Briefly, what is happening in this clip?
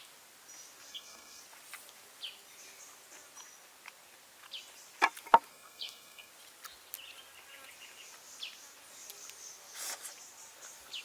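Birds chirping in the forest over scattered light clicks and smacks of eating with bamboo chopsticks.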